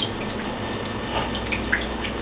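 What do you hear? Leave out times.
Cat chewing corn off the cob: scattered small wet clicks and smacks over a steady low hum.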